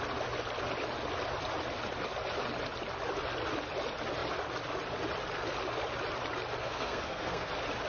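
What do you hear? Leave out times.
Water lapping and washing against a dock just below the microphone, a steady watery hiss with no break. A faint steady low hum runs underneath.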